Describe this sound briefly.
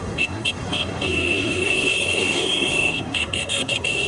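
Parade of Honda Gold Wing touring motorcycles rolling past with engines running, their horns tooting.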